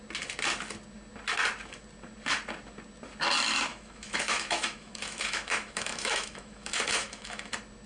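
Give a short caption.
A green 260 latex modelling balloon being twisted and folded by hand: a string of short, irregular squeaks and rubbing noises from the latex.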